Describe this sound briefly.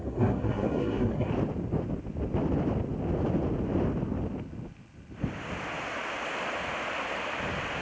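Wind buffeting a camcorder microphone outdoors, a gusty rumbling.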